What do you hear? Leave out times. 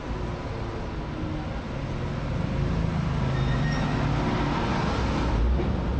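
Road traffic: a steady engine rumble.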